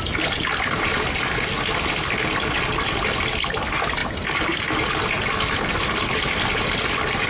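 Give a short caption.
A thin stream of water pouring from a pipe into a shallow concrete tank, splashing steadily on its tiled floor as the tank begins to fill.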